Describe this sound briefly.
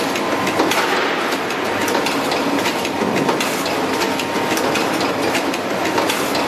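Boleto sea bream gutting machine running, a steady mechanical clatter with frequent clicks and knocks throughout.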